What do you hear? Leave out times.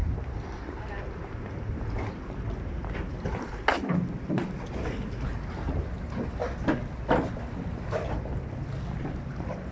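Harbour water lapping and sloshing close by.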